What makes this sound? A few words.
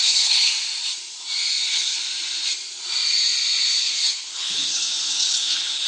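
air blow gun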